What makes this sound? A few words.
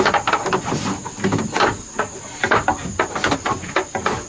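knocking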